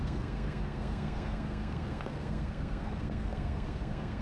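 Steady background rumble with a constant low hum, and one faint click about two seconds in.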